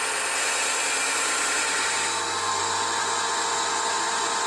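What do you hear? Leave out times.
9x20 benchtop CNC metal lathe running with a steady whine while its tool turns a cast iron backing plate.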